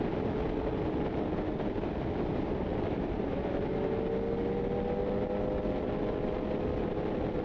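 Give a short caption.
Yamaha FZ1's inline-four engine under way, with wind rushing over the microphone.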